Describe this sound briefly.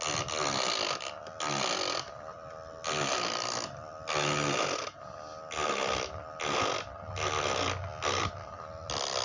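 Homemade engraving drill, a small electric motor from a hair clipper spinning a burr bit, grinding into a wooden board.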